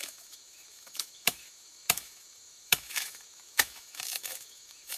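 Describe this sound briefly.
A machete chopping into bamboo and brush: about eight sharp, irregular strokes, some in quick pairs, over a faint steady buzz of insects.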